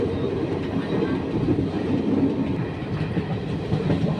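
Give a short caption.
Express passenger train running at speed, heard from an open carriage doorway: a steady, loud rumble of the wheels on the rails.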